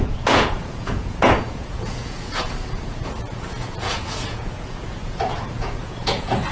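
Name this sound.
cordless drill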